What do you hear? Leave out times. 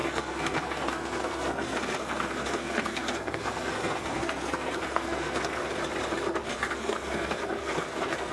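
A hydraulic excavator's diesel engine runs with a steady drone.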